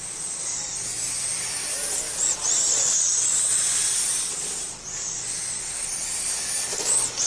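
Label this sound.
RC car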